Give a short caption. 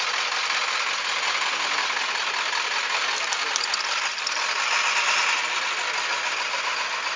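Rescue ambulance's engine running as the vehicle moves slowly past close by, over a steady hiss of street noise.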